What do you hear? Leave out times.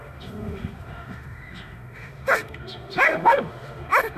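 A dog barking in short sharp barks.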